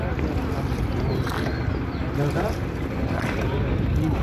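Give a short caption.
Steady low rumble aboard a small wooden river boat, with scattered voices in the background.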